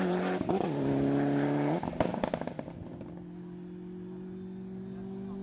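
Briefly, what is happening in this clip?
Rally car engine at high revs passing on a gravel stage, with gravel spraying.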